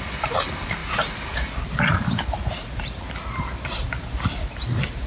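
An adult chow chow and a chow chow puppy play-fighting, mouthing at each other's heads, heard as faint, scattered short snuffling and scuffling noises.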